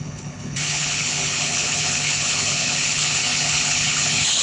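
Marinated chicken pieces sizzling in hot oil in an aluminium kadai, a steady hiss that starts abruptly about half a second in and gets brighter near the end. A few faint clicks come before it.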